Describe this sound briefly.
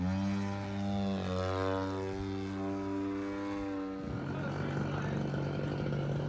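Engine of a radio-controlled aerobatic model airplane in flight, its pitch rising and falling repeatedly as it throttles through manoeuvres.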